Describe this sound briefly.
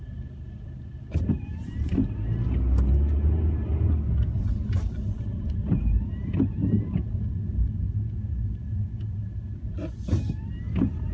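Car driving on a wet road, heard from inside.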